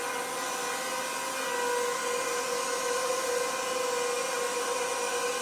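Zerotech Dobby quadcopter's propellers running with a steady, high-pitched whine that wavers slightly in pitch.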